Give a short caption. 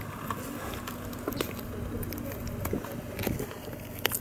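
Scattered soft taps and clicks as a cat bats at and bites a feather wand toy close to the microphone, over a low steady hum.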